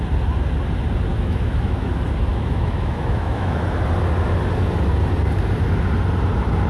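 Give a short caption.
Steady low outdoor rumble of distant vehicles and construction machinery running.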